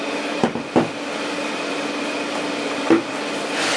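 Aluminium laptops handled and turned over in the hands, with three light knocks of the cases, twice close together early and once about three seconds in, over a steady background hum.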